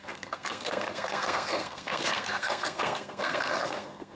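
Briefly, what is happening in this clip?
A folded paper instruction sheet for a plastic model kit being unfolded and handled, rustling and crackling in a run of short bursts.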